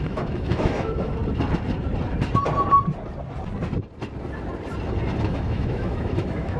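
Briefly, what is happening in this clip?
Metal shopping cart rolling over a hard store floor, its wheels and wire basket rattling steadily under a load of wooden posts.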